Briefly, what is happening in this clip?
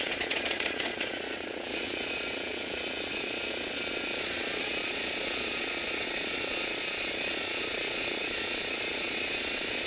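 Electric motors driving the plastic gear trains of a Lego Technic crane boom as it moves.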